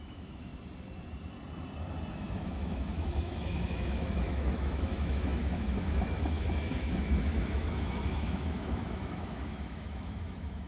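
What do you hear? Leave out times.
Electric trams running on street track.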